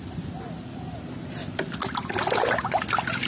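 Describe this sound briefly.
Water splashing and trickling as a muddy toy animal is rinsed and rubbed by hand in a tub of water.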